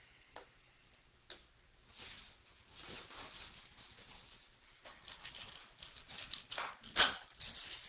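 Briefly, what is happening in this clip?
Small blind-box packaging being handled and opened.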